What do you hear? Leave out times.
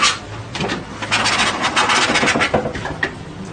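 Rasping, scrubbing strokes of a painting tool working oil paint on the palette.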